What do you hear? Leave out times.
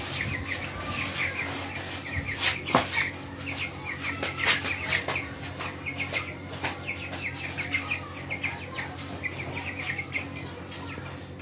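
A group of young chickens peeping over and over in short, high chirps, over a steady low hum. A few sharp taps stand out.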